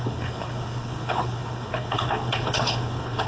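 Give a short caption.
Keys clicking on a Commodore VIC-20 keyboard as a line of text is typed, in three short runs of keystrokes, over a low steady hum.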